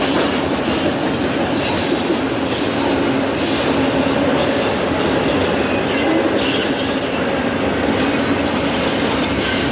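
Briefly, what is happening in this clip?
Double-stack intermodal well cars of a long freight train rolling past close by: a steady rolling rumble with clicks from the wheels and high squealing tones.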